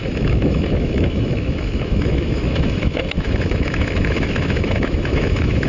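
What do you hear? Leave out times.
Wind buffeting the microphone over the rattle of a mountain bike riding fast down a dirt singletrack, with a few sharp knocks from the bike over bumps.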